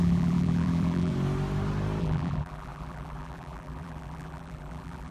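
A road vehicle's engine running and slowly rising in pitch as it accelerates, cut off abruptly about two seconds in. Quieter steady traffic noise follows.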